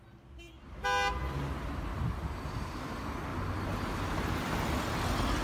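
A car horn gives one short toot about half a second in. Cars then drive past close by, their engine and tyre noise growing louder toward the end.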